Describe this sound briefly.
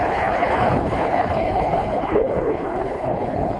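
Motorcycle riding at road speed: wind rushing over the camera microphone with the small motorcycle engine running underneath.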